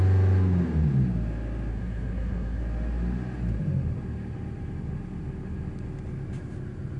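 A high-mileage VW 1.9 TDI (ALH) four-cylinder turbo-diesel at operating temperature being revved. It is held near 3,000 rpm for about a second, then drops, is blipped briefly again around three seconds in, and settles to a steady idle.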